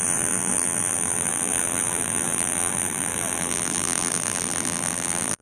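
Steady loud rushing roar with a high-pitched whine on top: turbine noise around a jet airliner on the apron at the boarding stairs. It cuts off abruptly near the end.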